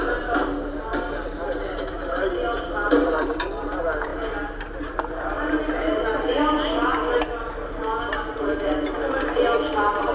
Sendung Radio FSK/Aporee in der Großen Bergstraße. Teil 4 - 1.11.2009
Hamburg, Germany